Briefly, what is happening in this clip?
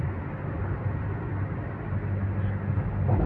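Car cabin noise at highway speed.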